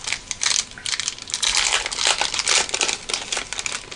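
Foil wrapper of a 2020 Topps Finest WWE card pack crinkling and crackling in the hands as it is torn open.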